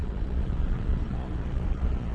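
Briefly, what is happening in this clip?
Outdoor city street ambience: a steady low rumble with no distinct events.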